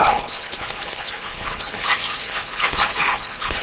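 A dog whimpering faintly in a few short whines, with a soft click near the end.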